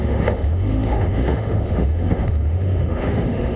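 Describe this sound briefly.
Ford Ranger pre-runner's engine running steadily as the truck drives over dirt roads.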